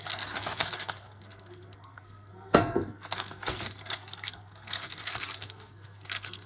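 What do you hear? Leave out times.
Crumpled baking paper crinkling and rustling in quick irregular crackles as a silicone spatula spreads crust dough over it.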